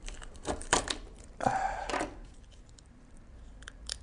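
Dried beaver castoreum sac being cut with a blade and torn open by hand: a few sharp crackling snaps and a rough tearing crunch in the first two seconds, then a few faint clicks.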